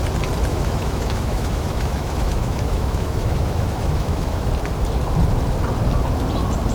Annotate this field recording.
European aspen, Espe, Zitterpappel, Populus tremula shaking in light wind, at the edge of a former disposal site. west german garbage was dropped on this east german landfill. (Sony PCM D50)